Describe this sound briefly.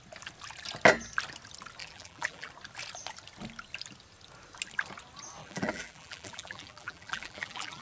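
Raw chicken drumsticks being washed by hand in a stainless steel bowl of water: wet sloshing and squelching as they are rubbed, with frequent small knocks and clicks of meat and hands against the bowl.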